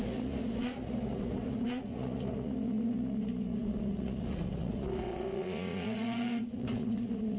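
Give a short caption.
Nissan 350Z race car's 3.5-litre V6 engine at racing speed, heard from inside the cabin, its note repeatedly rising under acceleration and dropping away at shifts and lifts. The car is short-shifted and down on power because of an ECU problem.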